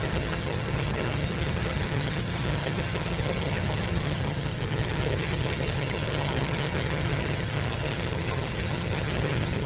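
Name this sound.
freight train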